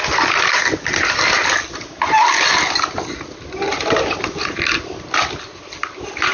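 Spoon or other cutlery clinking and scraping against a dish during a meal: scattered sharp clicks among short noisy scrapes.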